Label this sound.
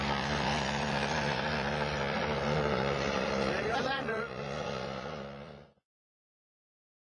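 paramotor engine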